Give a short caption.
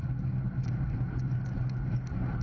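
Steady wind and road noise from a road bike rolling along asphalt, heard through a handlebar-mounted action camera.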